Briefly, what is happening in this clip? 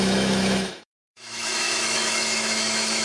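Gas-powered handheld concrete cut-off saw running steadily as it cuts into a plaster and concrete wall.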